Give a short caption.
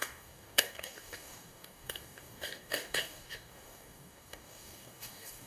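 Scattered light clinks and taps of metal on a stainless steel pot lid as a screw is fitted through its centre to attach the knob.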